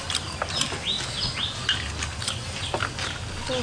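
Snail shells clicking and being picked at with small sticks while people eat, in scattered light clicks with one sharper click near the middle. A few short high chirps come about a second in.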